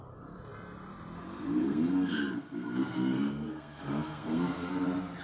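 Motorcycle engine revved up and down several times from about one and a half seconds in, over a lower steady engine rumble.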